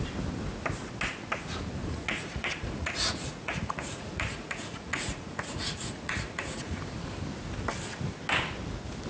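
Chalk on a blackboard during writing: a string of irregular sharp taps and short scratchy strokes, the sharpest tap near the end.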